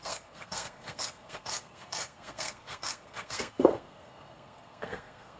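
Large fabric scissors snipping through thick felt in steady strokes, about two a second, with a louder knock about three and a half seconds in and then a few separate snips.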